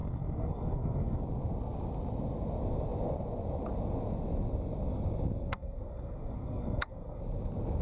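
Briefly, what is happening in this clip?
Downhill longboard run at speed: wind buffeting the pole-mounted GoPro's microphone over the steady rumble of urethane wheels rolling on asphalt.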